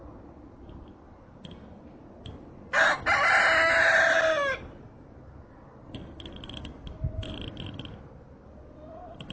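A rooster crows once, loudly: one long call of nearly two seconds that drops in pitch at the end. Short, sharp chirps or clicks follow a few seconds later.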